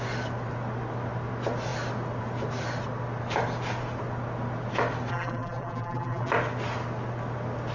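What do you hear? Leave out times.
A chef's knife slicing and dicing a long purple eggplant on a wooden cutting board.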